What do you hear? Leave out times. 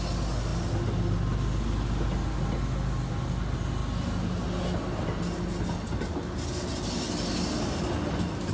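MBTA commuter rail coaches rolling past close by, with steady rumbling wheel noise on the rails.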